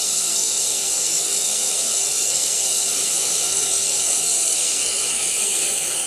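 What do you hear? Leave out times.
DC TIG welding arc on stainless steel at 75 amps, a steady high hiss while the plates are tacked.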